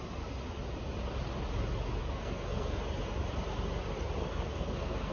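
Steady rushing of the Rhine Falls, Europe's largest waterfall: a continuous, loud wash of falling water with a deep rumble underneath.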